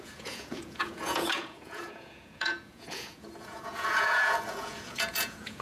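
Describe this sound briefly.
Hands working a scroll saw's blade clamp and freeing a wooden cutout from the stopped blade: scattered clicks and light knocks of metal and wood on the metal table.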